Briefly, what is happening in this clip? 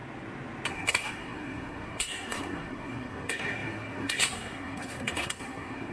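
Metal spatula striking and scraping a steel pan while long beans are stir-fried, over a steady sizzling hiss.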